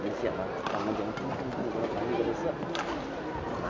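A man talking courtside over the steady background noise of an indoor arena, with two sharp clicks, about one and three seconds in.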